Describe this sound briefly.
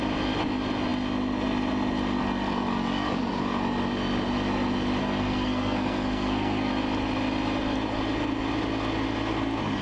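Honda FourTrax ATV's single-cylinder four-stroke engine running steadily while riding.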